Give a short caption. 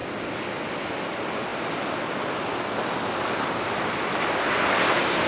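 Ocean surf breaking and washing up a sandy beach.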